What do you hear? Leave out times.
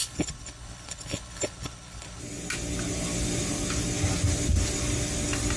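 Sharp metallic clicks and clacks from a Smith & Wesson M&P Shield .45 ACP pistol being handled.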